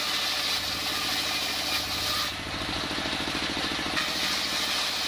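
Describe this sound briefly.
Engine-driven circular saw on a sawmill table ripping wooden planks.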